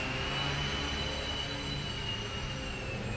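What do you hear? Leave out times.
Electric motors and propellers of the SweptBack, a home-built MultiWii multirotor copter, running in flight: a steady whirring buzz with a high whine that wavers up and down in pitch.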